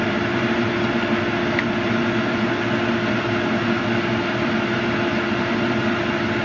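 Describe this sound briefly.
Steady whirring hum and hiss of a kitchen fan running.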